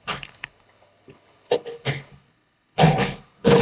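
Mechanism of a 1910 Herzstark Austria Model V step-drum mechanical calculator being worked by hand: a few light clicks, then two louder metallic clatters about half a second apart near the end.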